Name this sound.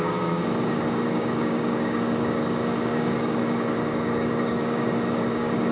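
engine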